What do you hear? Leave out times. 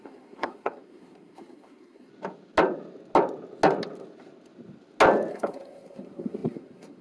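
Metal tools knocking and clanking as a ratchet with a socket extension is worked on a stuck bolt: a dozen or so irregular sharp knocks.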